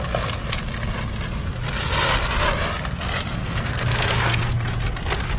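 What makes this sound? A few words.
masking tape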